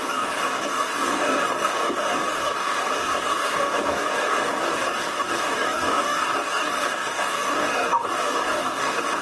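Steady hissing static with faint humming tones running through it, unbroken apart from a brief dip about eight seconds in.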